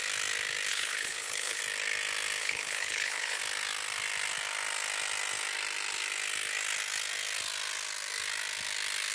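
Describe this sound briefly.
Electric animal hair clipper running continuously, a steady buzz of constant pitch as its blades shear the hair on a horse's lower leg.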